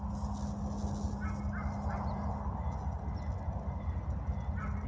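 Short animal calls, two quick runs of three, over a steady low rumble.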